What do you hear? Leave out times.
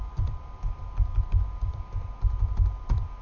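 Typing on a computer keyboard as numbers are keyed into a form: irregular keystrokes, heard mostly as dull thuds with light clicks on top.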